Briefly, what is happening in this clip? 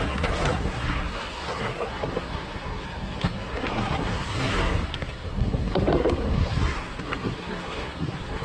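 Kayak paddle strokes splashing in choppy lake water.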